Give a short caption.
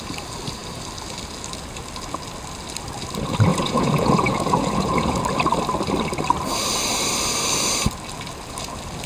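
Scuba diver breathing through a regulator underwater.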